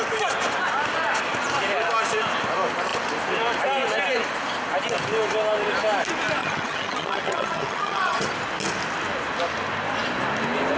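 Minifootball players calling and shouting to one another on the pitch, with sharp thuds of the ball being kicked, three of them standing out: about half a second in, about midway and about three-quarters through.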